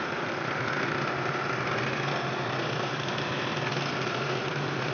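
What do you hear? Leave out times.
Electric floor grinding machine running its grinding head over a wet cement floor: a steady, loud mechanical grinding noise.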